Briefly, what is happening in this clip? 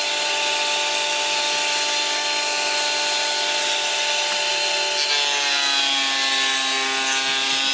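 Parkside PADM 1250 planer-thicknesser running as a thickness planer, a steady motor whine. Its pitch sags and recovers as a board goes through and the cutter block takes a cut.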